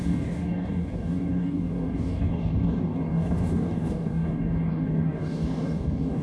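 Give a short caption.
A long passenger train's stainless-steel carriages rolling past: a steady rumble of wheels on rail.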